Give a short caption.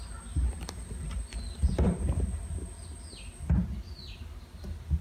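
Two cats play-wrestling on a bed: rustling and soft thumps of their bodies and paws on the bedding.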